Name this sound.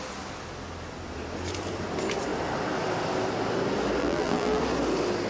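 motorcycle engine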